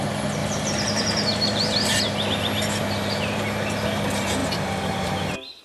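Crawler bulldozer's diesel engine running steadily under load, with a run of high, falling squeaks about half a second in. The sound cuts off abruptly near the end.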